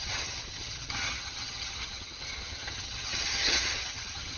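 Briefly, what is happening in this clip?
Snowboard base and edges sliding and scraping over firm, tracked snow, with repeated louder scrapes as the edge bites in on turns. Wind rumbles on the microphone throughout.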